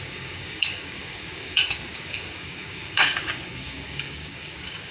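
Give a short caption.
A metal knife clinking against a glass baking dish and a glass plate as set barfi is cut and lifted out: irregular sharp clinks, a few of them with a brief ring.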